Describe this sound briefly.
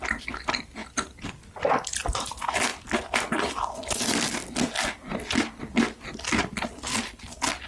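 Close-miked crunching bites and chewing of bread.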